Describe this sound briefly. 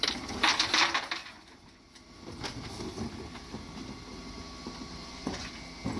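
Dennis Elite 6 refuse truck running with a steady hum while plastic wheelie bins clatter and knock against the Terberg OmniDe bin lift as they are loaded.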